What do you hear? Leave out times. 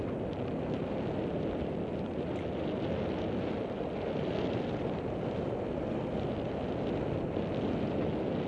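Wind buffeting the microphone of a camera riding on a moving bicycle: a steady rushing noise.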